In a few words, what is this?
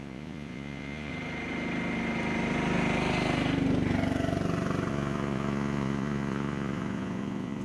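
vehicle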